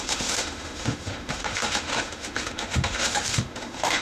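Hands opening a cardboard hobby box and handling its foil-wrapped trading-card packs: a busy run of crinkling and rustling with small clicks, and one sharper crack about four seconds in.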